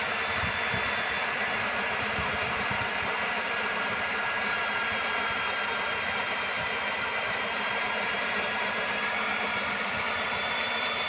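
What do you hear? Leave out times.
Rig-mounted electric diamond core drill running steadily while cutting a core in concrete.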